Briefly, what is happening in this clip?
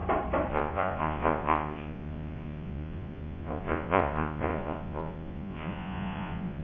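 Rapid knocking on a wooden panel door.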